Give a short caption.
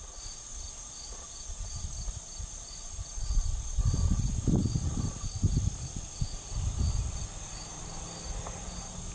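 Insects calling steadily in a high, evenly pulsing chorus, with irregular low rumbles now and then.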